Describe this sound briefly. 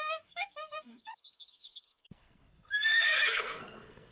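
Horse whinnying.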